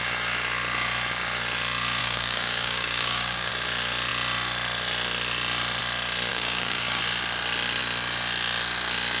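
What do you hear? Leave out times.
Hilti brushless 1/2-inch cordless impact wrench hammering steadily under load as it drives a 10-inch screw into a solid wood round without a pilot hole.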